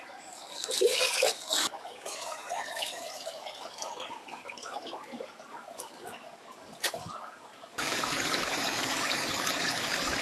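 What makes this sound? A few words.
stream water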